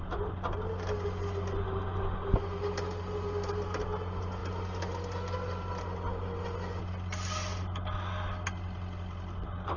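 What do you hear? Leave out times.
Tow truck engine running steadily under a winch's whine as the cable pulls on a tipped-over mini excavator.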